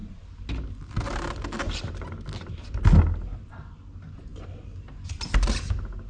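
Small bar fridge door being opened and shut by hand: rustling and handling, a dull thump about three seconds in as it comes open, and a short clatter of knocks near the end as it closes.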